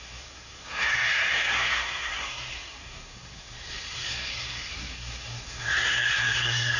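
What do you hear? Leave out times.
A man breathing deeply and audibly while holding a forward fold.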